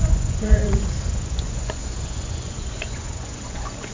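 Insects trilling, a continuous high-pitched shrill, with low wind rumble on the microphone at the start.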